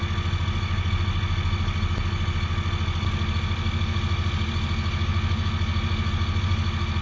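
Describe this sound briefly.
A 5.9-litre Cummins turbo-diesel in a Dodge Ram 3500 idling steadily, with an even low hum that does not change.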